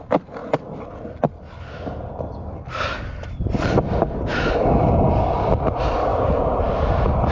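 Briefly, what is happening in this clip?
Skateboard wheels rolling over concrete, broken again and again by sharp clacks and slaps of the board: tail pops, landings and the deck or trucks striking ledges and the ground.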